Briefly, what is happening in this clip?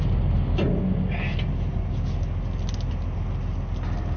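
Farm tractor engine idling steadily.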